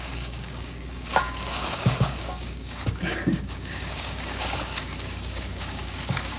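Wet squishing of raw pork ribs and marinade being mixed by gloved hands in a stainless steel bowl.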